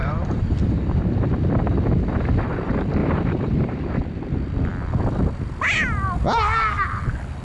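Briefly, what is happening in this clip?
Wind buffeting the microphone, a loud low rumble throughout.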